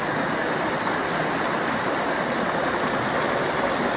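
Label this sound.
stream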